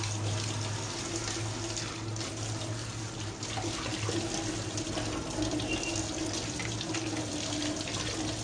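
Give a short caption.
Tap water running into a stainless steel kitchen sink over chopped vegetable pieces in a plastic colander, a steady splashing hiss.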